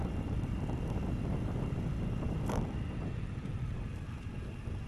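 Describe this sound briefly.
A motor scooter being ridden.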